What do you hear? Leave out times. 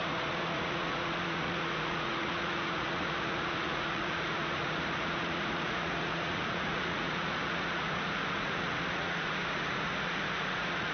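Ultralight aircraft engine throttled up.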